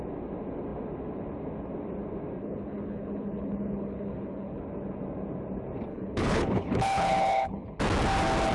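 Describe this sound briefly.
Steady engine and road noise inside a vehicle's cab.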